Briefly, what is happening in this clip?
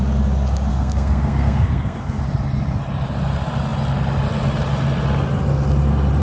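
Yanmar AW70V crawler combine harvester's diesel engine running steadily as the machine drives along carrying a wooden pole.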